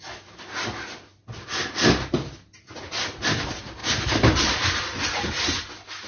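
Polystyrene foam packing blocks rubbing and scraping against each other and the cardboard box as they are worked loose and pulled out. The scraping comes in irregular strokes and is loudest in the second half.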